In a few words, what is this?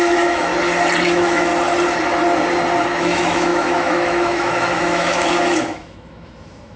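blender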